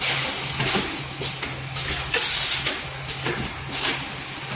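Napkin packing and sealing machine running with a steady low hum, broken by several short hisses of compressed air from its pneumatic cylinders, the loudest about two and a half seconds in.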